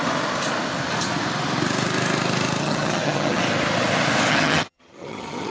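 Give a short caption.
Steady outdoor background noise with no distinct events.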